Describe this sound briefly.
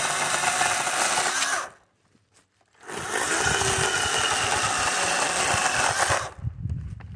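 Kobalt 40V Max battery-powered electric chainsaw running in four bursts while cutting thin branches.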